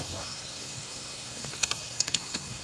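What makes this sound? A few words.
wrench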